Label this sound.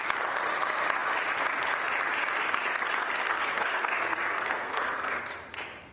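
applause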